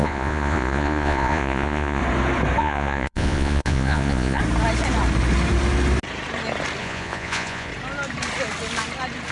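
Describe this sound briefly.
A vehicle driving on a muddy dirt road, heard in several short clips cut one after another.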